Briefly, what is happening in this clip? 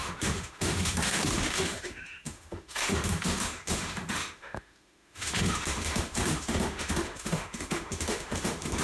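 A dog's claws rapidly clicking and scrabbling on a tile floor as it spins in circles.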